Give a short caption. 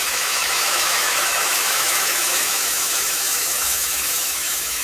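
Water poured from a kettle into a pot of onions and tomatoes frying in oil, hissing and sizzling as it hits the hot oil.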